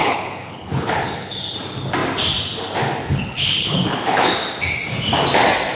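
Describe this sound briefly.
A squash rally: the ball smacking off racquets and the court walls again and again at an uneven pace, with rubber-soled shoes squeaking on the wooden floor between the hits.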